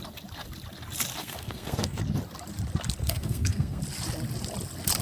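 Water and wind around a small outrigger fishing boat at sea, with scattered light clicks and knocks as fishing line is handled on board.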